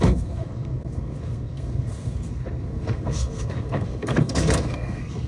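Handling noise of a phone being set down on a perforated metal store shelf: two loud knocks right at the start, then a steady low hum with scattered small clicks and rustles, and a few sharper clicks about four seconds in.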